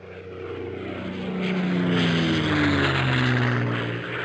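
Propeller airplane flying past: the engine drone swells to a peak and its pitch falls as it passes, then it fades away.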